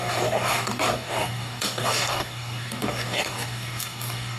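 Metal spoon stirring a thick chicken stew in coconut milk in a pot, scraping and clinking against the pot with several sharp knocks, the loudest about two seconds in.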